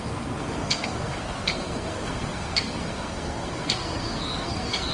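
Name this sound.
bird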